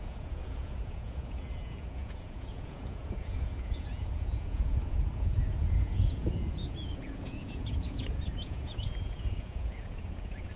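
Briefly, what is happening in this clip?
Outdoor ambience of birds chirping in short, scattered calls over a steady high insect buzz, with a strong low rumble on the microphone.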